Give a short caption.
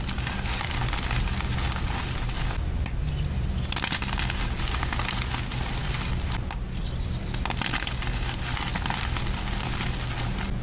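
Blocks of gym chalk crushed and crumbled in bare hands.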